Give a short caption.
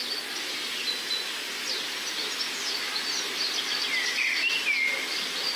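Small birds singing.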